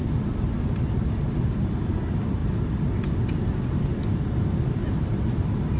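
Steady low drone of an aircraft in flight, engine and airflow noise heard inside the cabin.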